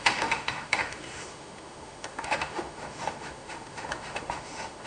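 Light metallic clicks and ticks in several short clusters as the metal end fitting of a high-pressure flex tube is handled and screwed by hand onto a port of a pressure calibration case.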